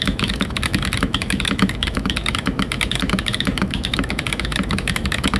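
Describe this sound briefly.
Typing on a TrainingWheels40 40% mechanical keyboard fitted with unlubricated (dry) Zykos switches and Cherry-profile keycaps.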